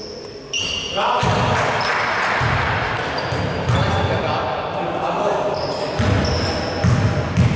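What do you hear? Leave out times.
Indoor basketball game sounds in a reverberant gym: a basketball bouncing on the wooden court, shoes squeaking briefly now and then, and players' voices calling out on the court.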